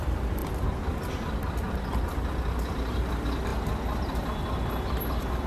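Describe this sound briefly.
Road traffic on a busy city street: a steady low rumble of passing vehicles.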